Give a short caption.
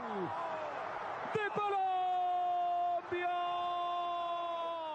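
A Spanish-language football commentator's drawn-out goal cry: a fast build-up.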